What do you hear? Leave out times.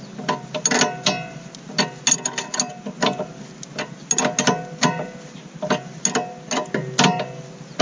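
Ratcheting wrench turning the nut on a sway bar end link.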